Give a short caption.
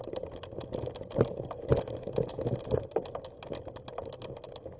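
Bicycle rolling over a rough dirt trail: a steady run of rapid, irregular clicks and rattles.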